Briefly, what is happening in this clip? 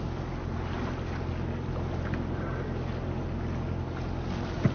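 Wind buffeting the microphone over choppy, wind-driven water.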